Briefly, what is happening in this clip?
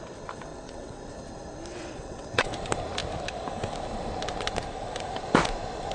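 Cooking over a wood fire.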